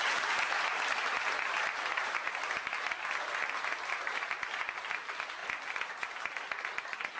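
Audience applauding: dense clapping from many hands that starts suddenly and thins a little into more separate claps toward the end.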